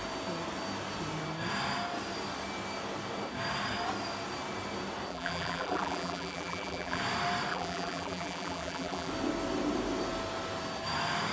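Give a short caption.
Handheld vacuum cleaner running with a steady high motor whine while its nozzle is held against a puppy's thick fur.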